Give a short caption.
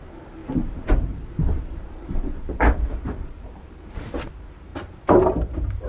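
Old boots being picked up and handled on the wooden attic boards: fabric rustling and a series of irregular knocks and bumps against wood.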